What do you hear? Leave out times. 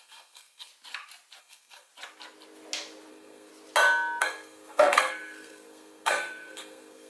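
A metal spoon scraping the flesh off a raw Spanish mackerel fillet on a cutting board: a run of soft, irregular scrapes and ticks.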